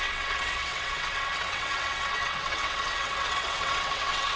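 Märklin H0 model electric locomotive and freight cars running along the track: a steady whine with a rolling hum, growing a little louder near the end as the train approaches.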